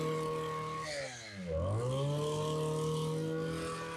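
Kyoritsu brush cutter's small two-stroke engine (33 mm bore) revved at full throttle; about a second in the throttle is let off and the pitch drops, then it is opened again and the engine climbs back to a high, steady scream.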